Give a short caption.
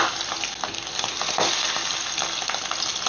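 Masala-coated fish pieces sizzling in hot oil, a steady hiss with sharp pops and spits of oil here and there as more pieces go into the pan.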